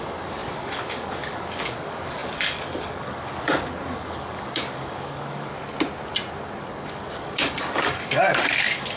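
Scattered clicks and light knocks of a hand tool working at a car's plastic dashboard and its fixings, a second or more apart, coming closer together near the end.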